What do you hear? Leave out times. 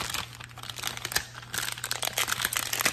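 Plastic wrapping crinkling and crackling as a block of cheese is unwrapped by hand.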